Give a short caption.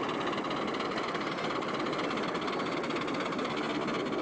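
Miniature F 444 steam locomotive running along its track.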